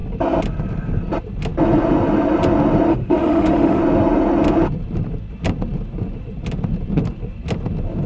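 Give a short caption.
Rainstorm: drops tick irregularly close to the microphone over a steady low rumble.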